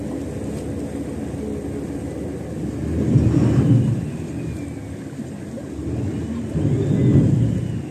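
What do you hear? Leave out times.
Motor of a Venice water taxi running steadily, with water rushing along the hull.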